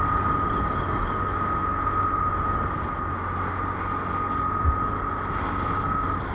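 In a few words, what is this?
vehicle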